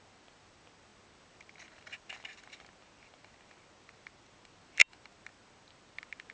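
Kitten suckling at its mother's teat: a scatter of small wet clicks and smacks in a cluster about two seconds in and again near the end, with one sharp, much louder click about five seconds in.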